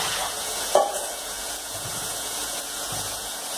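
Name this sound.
kitchen utensils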